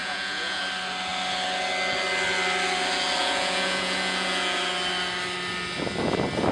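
Radio-controlled scale model helicopter, a model of an AS350 Ecureuil, flying past: a steady engine and rotor whine made of many pitched tones, some sliding slowly lower as it goes by. About five and a half seconds in, a burst of rough noise comes over it.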